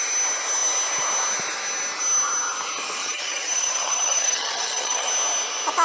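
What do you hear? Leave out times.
P9 handheld dust mite vacuum cleaner running steadily while it is worked over a pillow and bedding: a continuous rush of air with a thin high whine over it, swelling and easing a little.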